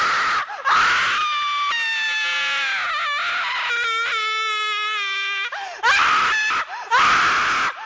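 Loud jump-scare screamer scream: one long shrill scream whose pitch wavers and slides, then three short shrieks, cutting off suddenly near the end.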